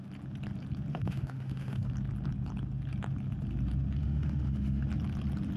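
Truck engine running with a low steady hum, growing louder about three and a half seconds in as the truck draws near, with scattered light ticks like rain drips.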